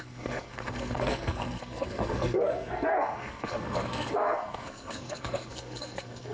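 Dog barking a few short times, about two and a half seconds in and again a second and a half later.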